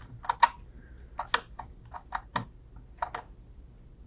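Small screwdriver tightening a screw terminal on a Zooz ZEN16 relay's terminal block to clamp a wire: faint, irregular light clicks of the blade working the screw.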